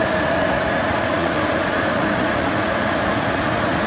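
Steady background hiss with a faint constant hum, unchanging throughout.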